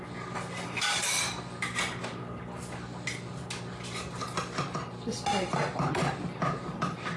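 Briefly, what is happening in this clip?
A metal knife scraping and clinking against a metal muffin tin as it is worked around the edges of baked cornbread muffins to loosen them.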